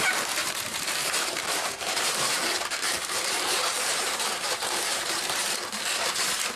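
Latex 260 twisting balloons squeaking and rubbing against each other and the hands as bubbles are twisted and locked into a pinch twist: a continuous, dense scratchy rubbing.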